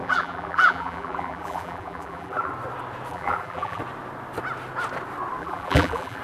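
Crow cawing: two loud caws about half a second apart near the start, then fainter calls. About five and a half seconds in, a single sharp wooden knock as a plywood sheet is handled.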